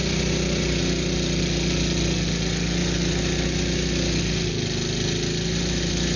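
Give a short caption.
Tecumseh single-cylinder engine on an MTD snowblower running steadily at working speed. Several times its pitch sags briefly and recovers as it takes load from heavy wet snow.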